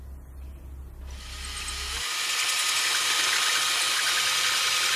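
Electric power drill boring a hole through a window frame, the bit cutting through toward the masonry for a fixing screw. It starts a little over a second in and builds to a steady run.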